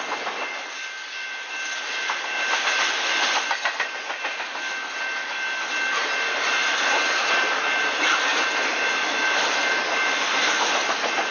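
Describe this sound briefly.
Freight cars of a long mixed freight train (autoracks, flatcars and intermodal well cars) rolling past, their wheels running loudly and steadily on the rails.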